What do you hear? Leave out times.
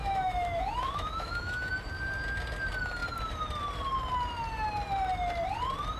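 A wailing siren in a slow repeating cycle: the pitch climbs quickly.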